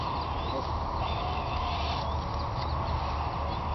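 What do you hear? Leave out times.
Steady outdoor background noise with a low rumble, and scattered short high chirps over it.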